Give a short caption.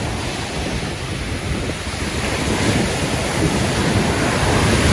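Ocean surf: waves breaking and foam washing up the sand, with wind buffeting the microphone.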